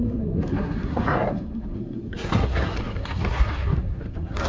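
Hooked mako shark thrashing at the surface beside the boat's hull, throwing water in three noisy splashing bursts over a steady low rumble.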